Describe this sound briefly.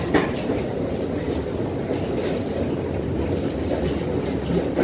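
Tatra T6B5 tram running along the track, heard from inside the car: a steady rumble of the wheels and running gear.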